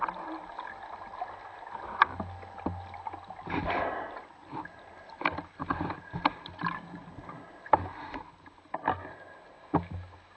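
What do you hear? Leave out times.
Underwater recording.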